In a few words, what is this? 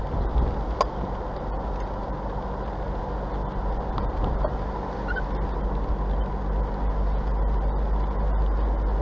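car interior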